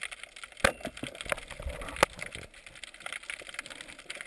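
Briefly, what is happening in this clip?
Underwater recording: a constant crackling hiss with scattered clicks and a few sharp knocks.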